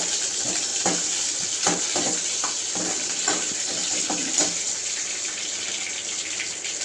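Whole spices (cinnamon, cloves and fennel seeds) sizzling in hot oil in a metal kadai, a steady hiss. A metal ladle stirring them clinks against the pan several times in the first five seconds.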